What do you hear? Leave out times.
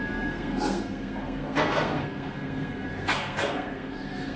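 Commercial kitchen noise: a steady hum of the extractor hood and equipment, broken by a few clanks and scrapes of metal utensils and bowls at the griddle.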